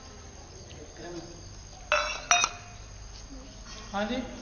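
Steady high-pitched insect drone throughout. Two sharp metallic clinks, like steel dishes knocking together, come a little past one and a half seconds in, and a brief voice is heard near the end.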